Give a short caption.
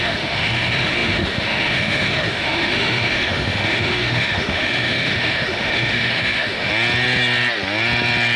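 Stihl two-stroke chainsaw ripping lengthwise along a wooden plank, running at high revs under load.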